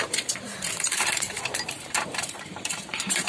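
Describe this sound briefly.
A bunch of keys on a metal chain jangling and clinking against a metal control panel as they are handled, in scattered, irregular clinks.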